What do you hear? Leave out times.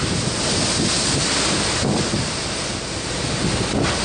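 Wind buffeting the microphone over the rush of rough, choppy sea around a moving boat.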